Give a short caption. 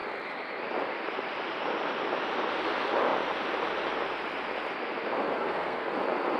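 Steady rush of airflow over the onboard camera of a Cularis electric glider, which is gliding with its motor off and its folding propeller folded back.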